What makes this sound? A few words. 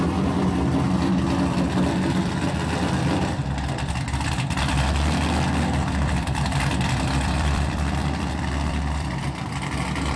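car engine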